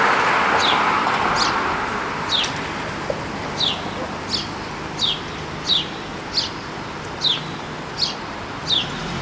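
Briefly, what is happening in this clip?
A car passing close by and driving off, over steady traffic noise.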